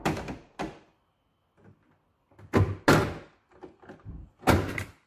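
Plastic scanner unit and cartridge access cover of an HP Laser multifunction printer being lifted open: a series of clunks and clicks, with the loudest about two and a half and four and a half seconds in.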